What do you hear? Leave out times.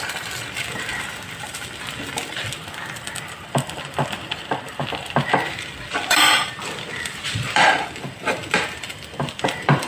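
Eggs and bread frying in ghee in a nonstick pan, a faint steady sizzle.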